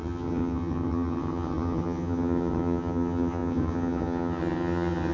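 Motorcycle engine running steadily while riding at speed, over a low rumble of wind on the microphone.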